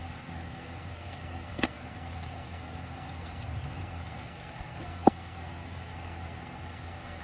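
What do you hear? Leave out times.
Light scraping and ticking of a metal dental pick on the solder pads of an LED strip, with a few small metal clicks.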